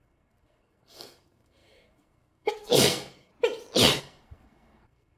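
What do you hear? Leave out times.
A woman's short sharp in-breaths building up.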